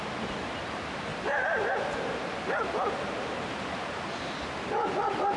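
A dog whining and yipping in short bursts, three times, with a wavering pitch.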